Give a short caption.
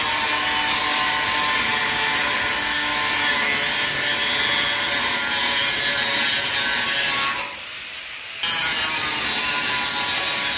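Electric angle grinder cutting into a hollow steel roof beam with an abrasive disc: a loud, steady whine over a grinding hiss, the motor's pitch sagging as the disc bites into the metal.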